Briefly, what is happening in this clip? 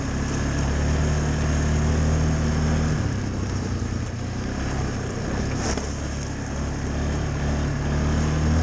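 Yamaha ATV's single-cylinder engine running hard along a trail, its note rising and falling several times as the throttle is opened and eased.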